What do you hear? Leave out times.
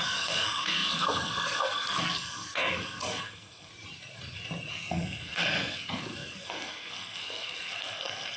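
Chicken pieces with onion and garlic paste sizzling in oil in a metal karahi while a metal spoon stirs them, scraping and clicking against the pan over and over.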